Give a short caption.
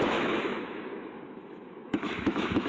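Consumer firework cakes going off loudly.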